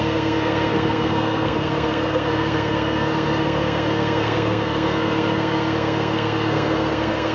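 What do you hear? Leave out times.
Motorbike engine running at a steady speed while riding, its pitch rising slowly, over a steady rush of noise.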